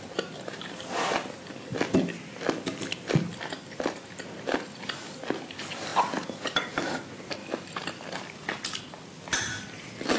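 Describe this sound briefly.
Close-miked eating: a dense, irregular run of crunching bites and chewing from a meal with raw cucumber and kohlrabi, with utensils clicking against the dish.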